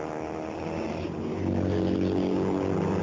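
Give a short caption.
Classic racing sidecar outfits' engines at full throttle, passing one after another. Each engine note swells and fades, its pitch rising and falling as the machines pass and change gear.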